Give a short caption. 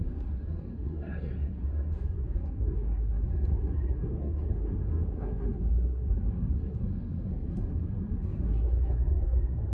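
2002 New Flyer D40LF diesel city bus heard from inside while driving: a deep steady drone with whining tones that slide in pitch as the bus speeds up and slows.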